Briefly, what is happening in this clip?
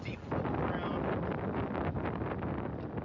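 Detroit Diesel truck engine with its Jake brake (engine compression brake) engaged to slow the truck, heard from inside the cab.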